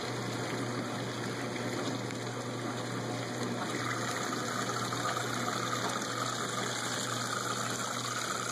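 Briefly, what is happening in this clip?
1986 Lady Kenmore top-load washer agitating a sudsy load: a steady motor hum under the slosh and swish of water and clothes.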